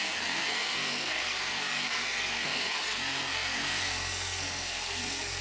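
Angle grinder with a wire cup brush scouring rust off a rusty metal typewriter panel: a steady, high scraping hiss over the motor's low hum.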